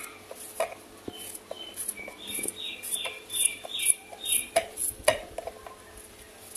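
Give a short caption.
A kitchen knife slicing through an apple in the hand, with sharp clicks and taps as the blade cuts and the pieces drop into a plastic bowl.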